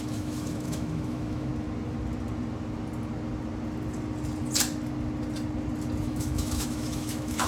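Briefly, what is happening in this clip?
Small dab accessories being unpacked and handled: packaging rustling and a few sharp clicks and knocks as metal tools and a tool-holder block are set on a tabletop.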